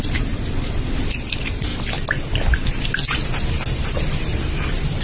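Small water splashes and drips with scattered light clicks: a wet hand working in a plastic basin of water and handling a plastic dipper.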